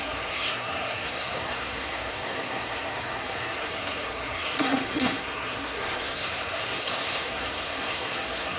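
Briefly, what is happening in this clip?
Wood lathe running while 400-grit sandpaper is held against the spinning cocobolo: a steady rubbing hiss over the motor's even hum.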